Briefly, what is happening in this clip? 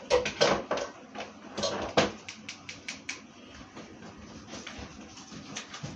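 Kitchen clatter of disposable aluminium foil pans and utensils being handled and moved about.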